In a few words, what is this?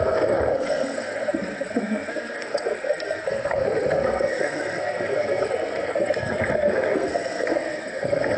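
scuba bubbles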